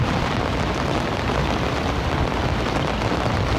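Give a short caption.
Steady rain falling on a fishing umbrella's canopy overhead and on the lake, an even hiss of drops.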